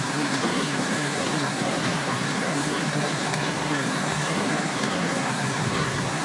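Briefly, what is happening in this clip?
Fully automatic soft-pack facial tissue packaging machine running with its conveyor: a steady, dense mechanical noise with faint clicks scattered through it.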